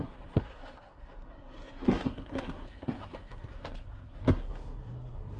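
Plastic tackle boxes and fishing gear being handled and set down as a storage drawer is emptied: a series of knocks and clatters, the loudest about one and a half seconds in. A low steady hum comes in near the end.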